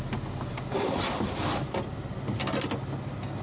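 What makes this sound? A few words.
lift motor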